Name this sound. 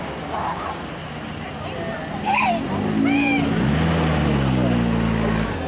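car engine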